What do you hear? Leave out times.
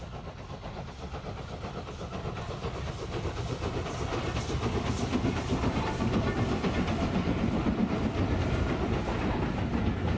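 Steam locomotive hauling a passenger train past, its exhaust and the coaches' wheels clattering on the track.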